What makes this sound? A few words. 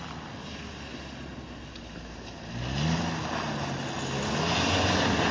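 car engine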